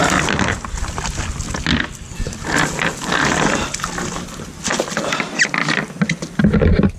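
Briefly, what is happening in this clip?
A cast net holding snook being worked loose on a fiberglass boat deck: irregular slaps, knocks and rustles of mesh, lead weights and fish against the deck.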